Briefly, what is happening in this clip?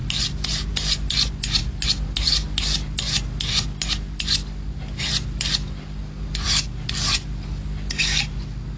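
Diamond needle file scraping along the steel edge of an AKM 6Kh3 bayonet, honing it sharper.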